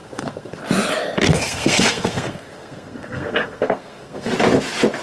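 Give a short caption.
Cardboard shipping boxes being handled: irregular light knocks, scrapes and rustles of cardboard and packing tape, in two busier spells separated by a quieter stretch.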